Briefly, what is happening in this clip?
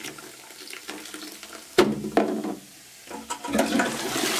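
Cola poured from a can into a toilet bowl, splashing.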